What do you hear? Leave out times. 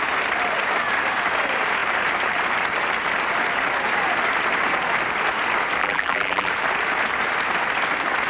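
Audience applauding steadily, with a few short cries rising above the clapping.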